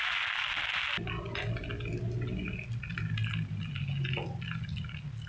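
Bread slices sizzling on a hot grill pan, cut off abruptly about a second in. Then a quieter stretch of soft, wet scraping and small clicks as a silicone spatula spreads mayonnaise-dressed shredded cabbage over a slice, over a low hum.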